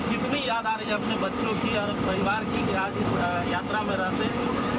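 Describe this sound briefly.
Indistinct voices talking over the steady running noise of a train, heard inside the carriage.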